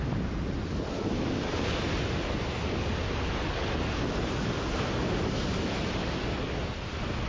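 Sea surf surging and breaking against breakwater rocks, a steady wash of water with wind buffeting the microphone.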